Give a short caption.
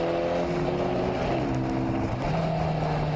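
Formula Vee's air-cooled Volkswagen flat-four engine at racing speed, heard onboard with wind noise.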